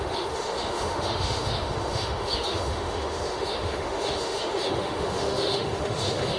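Small birds chirping in the dawn chorus: short high notes repeated a couple of times a second, over a steady low background hum.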